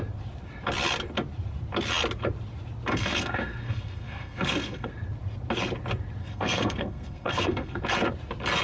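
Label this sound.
ratchet wrench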